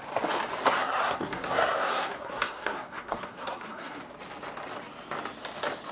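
Cardboard box and clear plastic packaging shell of a die-cast toy model being handled and opened: rustling with many sharp clicks and knocks, busiest about a half to two and a half seconds in.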